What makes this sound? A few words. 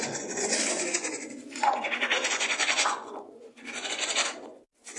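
toothbrush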